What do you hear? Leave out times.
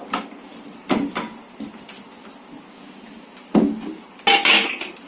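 Steel uncapping knife slicing wax cappings off a honeycomb frame, with scattered light scrapes and taps of the blade.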